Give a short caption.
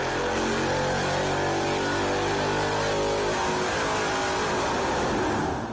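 Supercharged 4.8-litre LS V8 running on an engine dyno, loud and steady.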